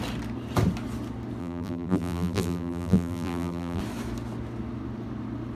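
Rummaging through a cardboard box of loose wooden guitar-kit parts: cardboard rustling and a few light knocks of wood and card, over a steady low hum.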